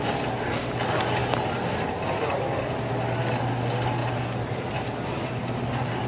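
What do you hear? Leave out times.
Shopping cart rolling across a store floor while being pushed from a wheelchair, its wheels and wire frame rattling with a steady run of small clicks, over a steady low hum.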